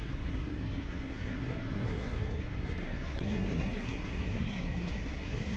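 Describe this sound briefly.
Small single-cylinder Honda dual-sport motorcycles running steadily on a dirt trail, with a constant rushing noise underneath the engine sound.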